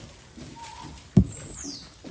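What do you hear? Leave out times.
A macaque climbing through leafy branches: soft rustling and patter.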